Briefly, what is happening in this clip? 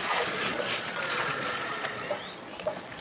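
A few sharp clicks and taps.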